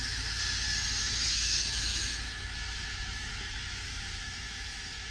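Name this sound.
rushing noise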